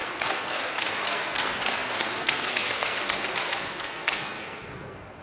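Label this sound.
applause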